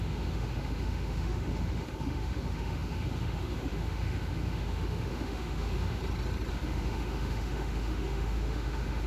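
Small fishing boat's engine running steadily with a low rumble.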